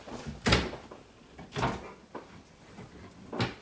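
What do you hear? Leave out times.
Kitchen cupboards and a drawer being opened and shut off-microphone.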